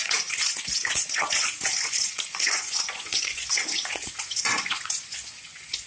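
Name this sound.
frying garlic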